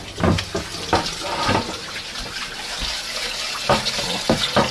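Kitchen tap running into a sink, a steady hiss of water, with a few short knocks of things handled in or near the sink.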